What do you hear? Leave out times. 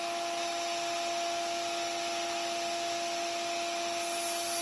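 Grizzly bench belt sander running with a steady motor hum.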